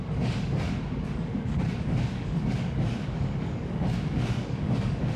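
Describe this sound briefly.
Freightliner open box wagons of a freight train rolling past, a continuous rumble with rapid clacks from the wheels over the rail joints.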